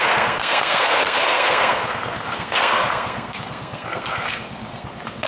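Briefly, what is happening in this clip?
Pistol fired in rapid strings of shots.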